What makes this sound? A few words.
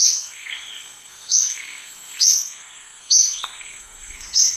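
bird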